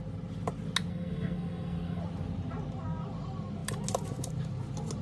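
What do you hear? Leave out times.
Sharp small clicks and taps of a pulse soldering gun and wires being handled while soldering leads onto an LED strip, about seven in all, spread unevenly, over a low steady hum.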